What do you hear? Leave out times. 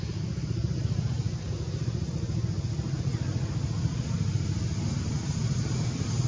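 A steady, low, evenly pulsing engine rumble, like a small motor running nearby, with a faint high hiss over it.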